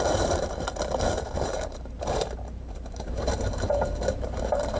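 Plastic packaging crinkling and rustling as hands handle a cross-stitch kit and its bag of embroidery floss, with a few small clicks, over a steady low hum.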